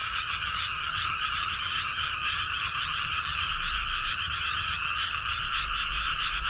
near frogs
愛知 豊田 frog